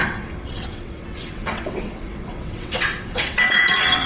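Stainless steel bowls knocking and clinking against a steel pot as fruit is tipped in: one sharp clank right at the start, then a quick run of ringing metal clinks near the end.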